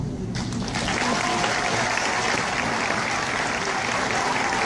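Audience applauding. The clapping comes in just under a second in, as the last sung note dies away, and then runs on steadily.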